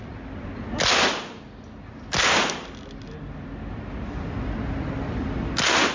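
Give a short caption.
Gunshots on an indoor range.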